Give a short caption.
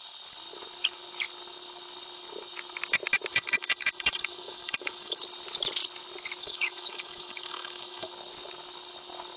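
Pneumatic rivet gun hammering in short rapid bursts, back-riveting stiffeners to the aluminum rudder skins.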